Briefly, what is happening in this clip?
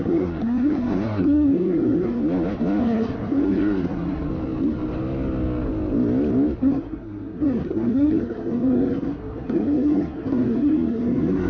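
Yamaha YZ250X two-stroke single-cylinder dirt bike engine being ridden, its pitch rising and falling over and over as the throttle is opened and closed.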